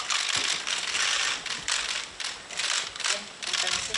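Many press camera shutters clicking rapidly and overlapping, swelling into louder bursts about once a second as the photographers fire at a photo call.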